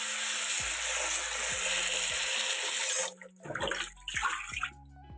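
Water poured from a metal bowl of cow-skin pieces into a sink: a steady gush for about three seconds, then a few shorter splashes as the bowl is tipped again.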